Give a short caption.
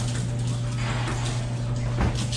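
Seasoning shaken from spice shakers onto fish fillets on aluminium foil: a sandy hiss with light rattles, over a steady low hum.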